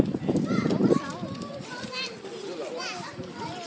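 Children's voices chattering and calling in the background. A burst of low rumbling noise in the first second or so is the loudest part.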